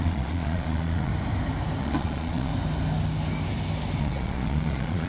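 Vehicle engine idling steadily: an even, low rumble with no revving.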